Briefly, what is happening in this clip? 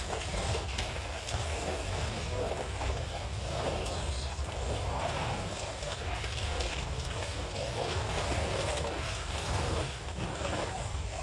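African elephants drinking and wading in a waterhole: irregular splashing and trickling of water as they lift it in their trunks and pour it into their mouths, over a steady low rumble.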